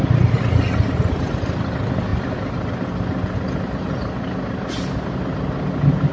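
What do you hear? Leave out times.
Road traffic passing on a highway.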